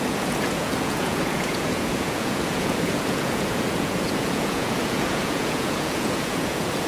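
Strong wind of a blizzard blowing steadily, a dense, even rush of noise with no single gust standing out.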